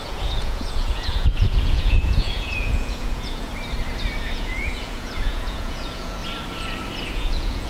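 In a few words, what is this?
bird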